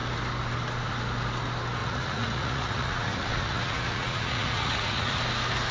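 Hawthorne Village Silver Moon Express model electric train running around its track: a steady whir of the motor and wheels on the rails over a constant low hum.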